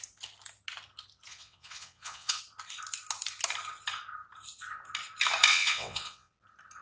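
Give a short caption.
Baby monkey eating popcorn.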